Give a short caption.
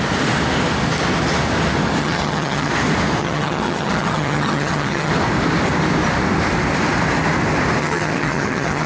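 A train rolling past at close range, its running noise steady and slowly growing louder.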